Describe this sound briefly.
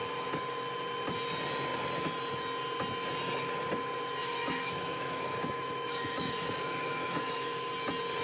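Mortising machine running with a steady motor hum while its bit chops a mortise into a hardwood board, with frequent irregular knocks as it bites into the wood.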